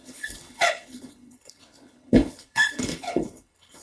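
Wooden rolling pin knocking and rolling over dough on a tabletop, with a few short high squeaks; the loudest knock comes a little past halfway.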